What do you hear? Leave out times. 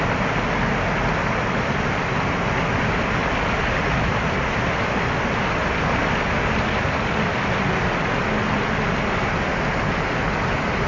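Floodwater of a swollen, muddy river rushing over rocks in shallow rapids: a steady, unbroken rush of water.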